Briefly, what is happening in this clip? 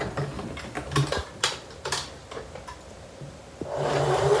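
Sewing machine stitching through fleece.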